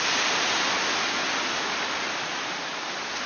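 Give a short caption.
Breaking ocean surf.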